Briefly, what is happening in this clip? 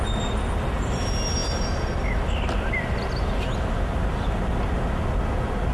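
Steady outdoor street ambience with a low rumble.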